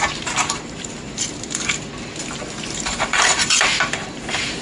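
A utensil clinking and scraping against a slotted metal broiler pan as chicken leg quarters are turned over, with a short cluster of sharper clicks a little past the middle.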